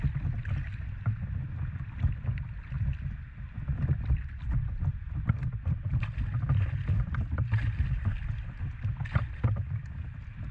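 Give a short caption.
Water lapping and splashing against the nose of a stand-up paddleboard as it is paddled along, with irregular sharp slaps over a constant low rumble.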